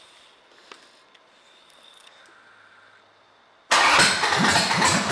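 A Harley-Davidson Sportster 883's air-cooled V-twin with aftermarket exhaust pipes starts about three and a half seconds in and runs loud, with an uneven pulsing beat. Before that there are only faint small clicks.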